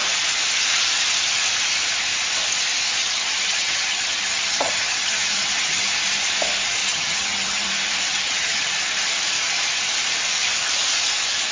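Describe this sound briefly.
Coconut sugar and fish sauce sizzling in hot oil in a nonstick frying pan, a steady frying hiss as the sugar melts.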